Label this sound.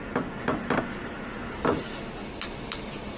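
axe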